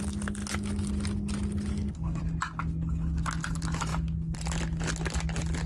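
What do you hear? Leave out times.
Small cardboard blind box being opened by hand and a toy figure in a crumpled plastic wrapper pulled out and handled: dense, irregular crinkling and rustling with many small clicks.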